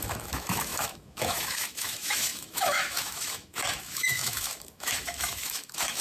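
Plastic cling film crinkling as it is stretched over a stainless steel mixing bowl and pressed down around the rim: a run of irregular crackles and rustles.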